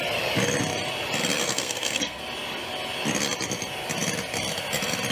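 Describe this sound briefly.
Electric hand mixer running steadily, its wire beaters whipping egg whites into meringue in a glass bowl, with uneven low knocks of the beaters. The meringue is still too soft, not yet at soft peaks.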